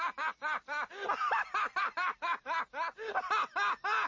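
A man laughing in a long, even run of rapid high 'ha' syllables, about four or five a second, that breaks off suddenly near the end.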